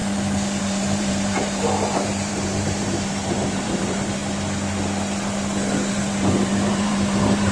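Double-ended woodworking cutting, drilling and insert-nut machine running, its electric motors giving a steady hum with a high hiss, and a few faint knocks about one and a half seconds in and again near the end.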